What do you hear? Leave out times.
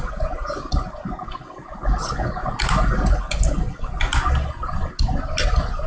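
Computer keyboard keys clicking now and then, single presses and short runs, over a low steady hum.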